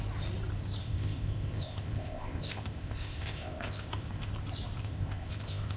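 A dog eating from a steel bowl: irregular short, sharp clicks and smacks of chewing and lapping. A steady low hum runs underneath.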